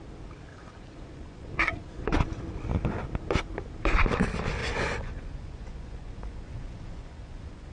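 A burst of sharp knocks and clicks with rustling close to the microphone, lasting about three seconds from one and a half seconds in: a dog in a life jacket shifting about and brushing against the camera in a kayak.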